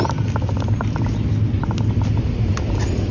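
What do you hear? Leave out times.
Walnut kernels rattling as they are tipped from a wooden board into a wooden mortar.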